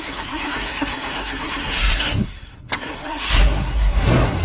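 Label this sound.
car engine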